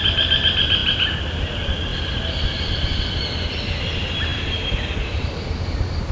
Awakening of the dawn, some birds, faraway foxes, mud birds
Argentina, 23 August 2021